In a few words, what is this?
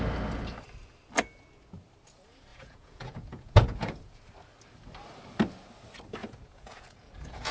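van engine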